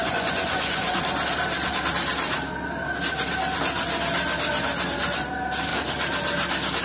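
Pearl onions and green pepper sizzling in oil in a frying pan, a crackly hiss that drops out briefly twice, about two and five seconds in.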